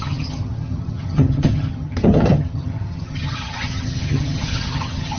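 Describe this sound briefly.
Water running and splashing.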